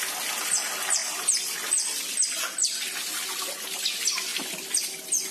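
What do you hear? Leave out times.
Water jetting from a hose onto a concrete cage floor, a steady hiss. About a dozen short, high chirps that drop in pitch come and go over it.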